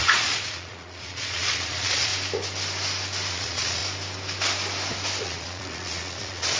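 Aluminium foil crinkling and rustling as it is pressed and folded around the rim of a cooking pot, sealing the lid so that no steam escapes, with short sharp crackles throughout.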